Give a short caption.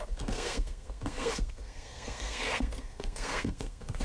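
Shrink-wrapped cardboard card boxes being handled and shifted on a table: irregular crinkling and scraping of plastic wrap and cardboard with many light clicks and knocks, a few sharper clicks late on.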